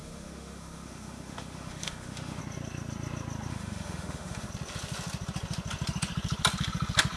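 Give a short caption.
A Hero motorcycle's small single-cylinder engine idling.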